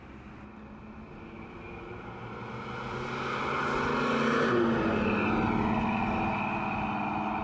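1964 Ford Thunderbird's 390 V8 driving past. It grows louder as it approaches, passes about four and a half seconds in, then fades as it drives away, the engine note dropping slightly as it goes by.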